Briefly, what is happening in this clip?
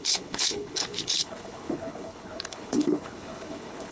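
Spice jars shaken over raw beef slices.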